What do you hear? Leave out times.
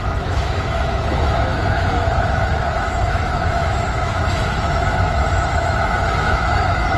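AirTrain JFK car (a Bombardier ART light-metro car) running at speed on its elevated guideway, heard from inside.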